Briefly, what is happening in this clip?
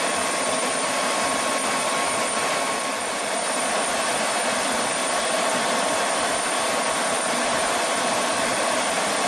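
Large airliner turbofan engine running during an engine-wash run, which blows out the loosened dirt and dries the engine.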